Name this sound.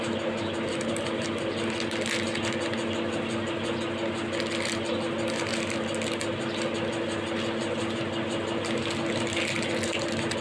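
machine hum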